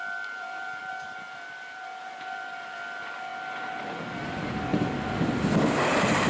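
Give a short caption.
Japanese level-crossing warning bell ringing a steady repeating two-tone chime.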